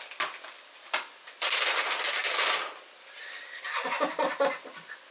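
Paper rustling and crinkling as it is handled and unfolded, with a couple of light clicks early on and the loudest rustle about one and a half seconds in, then softer handling noise near the end.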